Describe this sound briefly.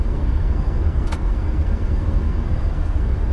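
Flight-deck noise of an Airbus A340-300 taxiing: a steady low rumble.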